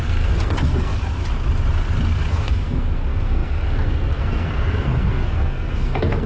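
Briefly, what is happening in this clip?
A motor vehicle is driving over a rough, unpaved off-road track. There is a steady, loud low rumble from the engine and the ride, with a few sharp knocks as it jolts over the ground.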